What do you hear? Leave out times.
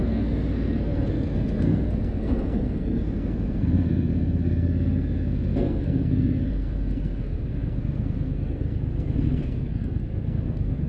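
Triumph Scrambler 900's parallel-twin engine pulling away under acceleration.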